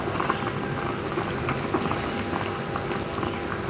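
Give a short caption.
Thick coconut-milk rendang gravy simmering in a blackened two-handled wok, bubbling and popping softly.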